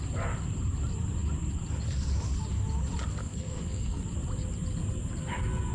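Wind rumbling on the microphone in an open paddy field, with a steady thin high-pitched whine over it and a couple of faint brief rustles.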